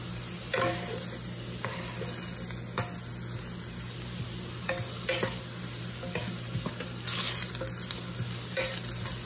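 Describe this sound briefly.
Onion rings sizzling in oil as they brown in a slow cooker pot, stirred with a wooden spatula that clicks and scrapes against the pot now and then.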